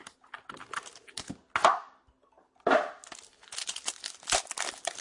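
Wrapping on a sealed hockey card box being torn open and crinkled. There are irregular crackles, with sharper tears about two and three seconds in, and denser crinkling near the end.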